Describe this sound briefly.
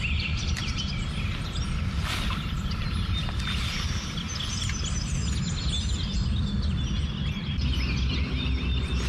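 Songbirds singing from the riverbank, many short chirps and trills overlapping, over a steady low rumble.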